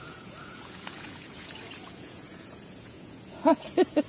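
A bird calling: about three and a half seconds in, a run of five short harsh notes, each shorter and quicker than the last, over a steady high drone.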